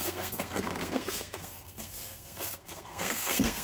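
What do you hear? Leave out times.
Styrofoam packing insert rubbing, creaking and rustling as it is handled and turned over.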